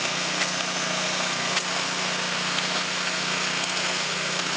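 Small engine of a Stone mortar mixer running steadily, with one short knock about two seconds in.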